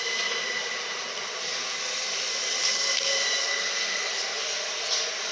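Class 377 Electrostar electric multiple unit pulling out of the platform past the camera: a steady rush with a steady high whine from its traction equipment. A single sharp click about three seconds in.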